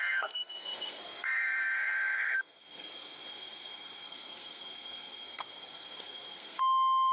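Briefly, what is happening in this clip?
Weather radio broadcast of an emergency alert: two short buzzy data bursts of the SAME alert header.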